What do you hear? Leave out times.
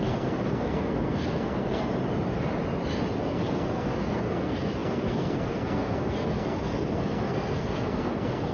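New York City Subway train running past in the IRT 7th Avenue line tunnel.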